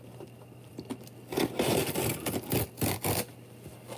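Cardboard shipping box being torn open by hand: after a quiet start, a run of tearing and scraping strokes from about one and a half seconds in, lasting about two seconds.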